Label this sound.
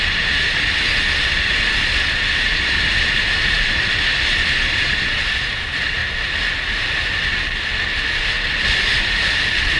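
motorbike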